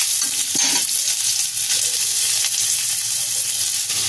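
Chopped garlic sizzling in hot oil with browned cumin in a metal kadhai, stirred with a metal spatula that scrapes against the pan, with one sharper knock of the spatula just under a second in.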